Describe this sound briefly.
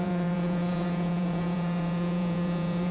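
RC model plane's motor and propeller running at steady throttle, recorded by an onboard camera: a loud, steady drone with only slight wavering in pitch.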